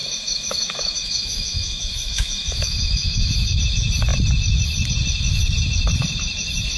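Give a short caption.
Night chorus of crickets and other insects: several steady high trills, some of them pulsing, over a low rumble, with a few faint clicks.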